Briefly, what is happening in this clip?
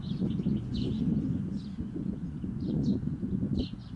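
Small birds chirping and singing throughout, many short calls one after another.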